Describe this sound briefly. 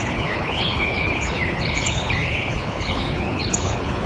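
Small birds chirping faintly and repeatedly, short high chirps and a wavering twitter, over a soft outdoor hiss.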